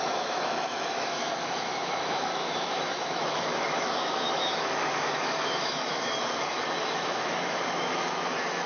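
Bandsaw running with its blade cutting dry through a thick forged aluminum part as the powered table feeds it slowly. The sound is a steady, loud cutting noise with a thin high whine over it.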